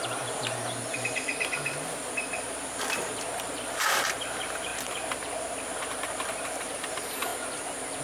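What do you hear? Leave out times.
Steady high-pitched insect drone over faint outdoor ambience.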